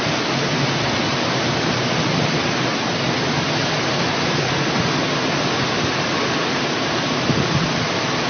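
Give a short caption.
Thunderstorm downpour.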